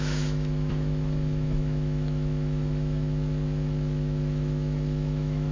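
Steady electrical hum: a low, even buzz with several overtones from the sound system or recording chain. There is a brief soft hiss right at the start.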